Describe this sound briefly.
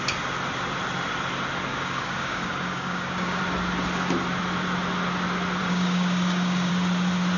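Farm sawmill's circular saw running with a steady hum.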